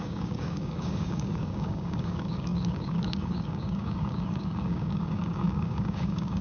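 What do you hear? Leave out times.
Wood fire burning in a rocket stove's firebox: a steady low rush of the draft with frequent sharp crackles and pops from the burning wood.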